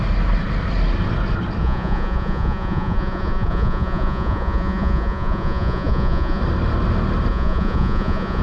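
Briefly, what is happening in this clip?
Rental go-kart engine running hard through a race lap. Its pitch rises and falls slowly as the kart accelerates and slows for the corners.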